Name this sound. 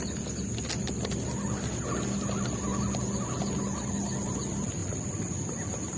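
ambience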